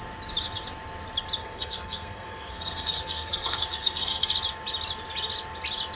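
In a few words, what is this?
chick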